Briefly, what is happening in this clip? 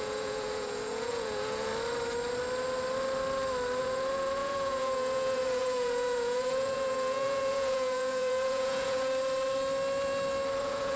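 Brushless motors and propellers of a 250-size racing quadcopter whining steadily, the pitch wavering up and down with the throttle and dipping several times. Heard up close from the camera mounted on the quadcopter.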